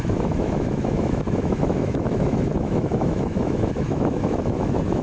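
Table fan running, its airflow buffeting the microphone as a steady, loud rushing noise.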